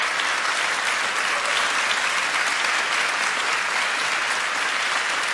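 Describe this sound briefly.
Large audience applauding steadily, a sustained ovation at the close of a performance.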